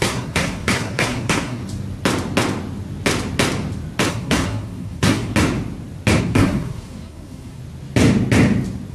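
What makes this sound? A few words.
massage strikes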